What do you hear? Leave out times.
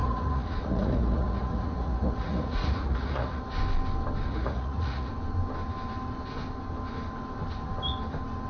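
Electric trolleybus moving slowly, heard from the cab: a low rumble with a steady whine of thin tones from the electric drive and scattered knocks and rattles.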